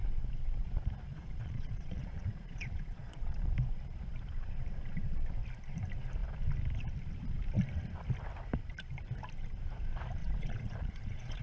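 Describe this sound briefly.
Muffled underwater rumble of water moving around a submerged camera, with scattered faint clicks and crackles.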